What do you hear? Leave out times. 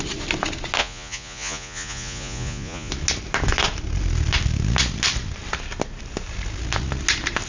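A small plastic pouch of Epsom bath salt squeezed and crinkled in the hands close to the microphone: sharp, irregular crinkles and crackles.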